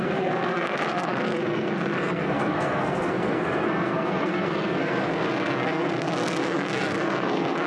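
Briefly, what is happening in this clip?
Single Pratt & Whitney F135 afterburning turbofan of an F-35A Lightning II, loud and continuous through its demonstration manoeuvres with the afterburner lit. The jet noise wavers and sweeps in pitch as the aircraft moves across the sky.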